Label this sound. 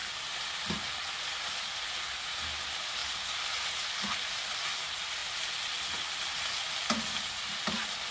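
stir-frying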